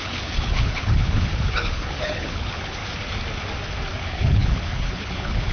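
Wind buffeting the camera microphone: an uneven low rumble that surges about half a second in and again near the end.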